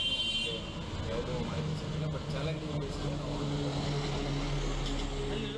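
A motor vehicle engine running steadily close by, with indistinct voices around it. The sound cuts off abruptly just before the end.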